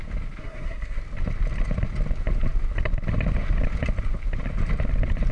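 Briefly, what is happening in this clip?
Rumble and rattling clatter of a Giant Trance X3 mountain bike rolling over a rough, rocky dirt trail, with wind buffeting a chest-mounted camera's microphone.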